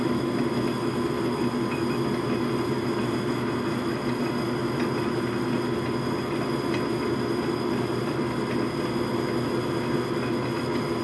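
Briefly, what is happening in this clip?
Logan metal lathe running steadily under power, with several steady tones, while a center drill in the tailstock is fed into the spinning workpiece.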